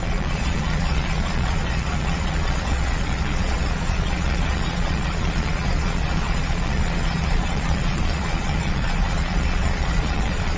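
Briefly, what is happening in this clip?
Engine idling steadily at an even speed, with a deep, unchanging hum.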